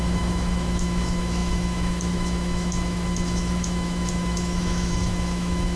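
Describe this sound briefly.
Scattered short clicks of a computer mouse and keyboard being operated.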